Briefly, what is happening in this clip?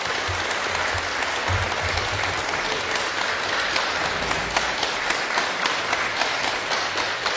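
Concert audience applauding.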